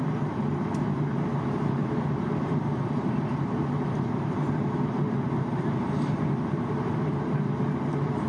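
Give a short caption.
Steady low cabin hum of a Boeing 737 MAX taxiing, heard from a seat beside the wing: its CFM LEAP-1B engines at taxi power.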